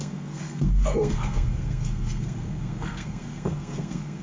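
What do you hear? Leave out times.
Knocks and scrapes of a plastic drum of mixed self-leveling underlayment being handled and tipped to pour.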